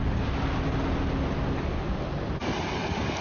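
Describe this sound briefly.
A Skoda sedan's engine running with a low rumble and a steady hum as the car drives slowly over a rough gravel track.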